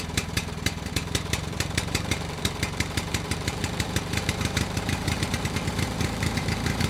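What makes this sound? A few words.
motorcycle engine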